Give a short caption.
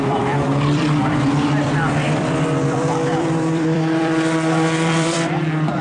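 Several stock cars racing on a dirt oval. The engines run continuously, their pitch rising and falling over and over as the cars accelerate and back off through the laps.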